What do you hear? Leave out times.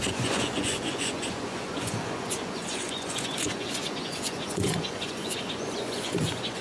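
Mora carving knife shaving the bark off an elm root: a run of quiet, short scraping strokes.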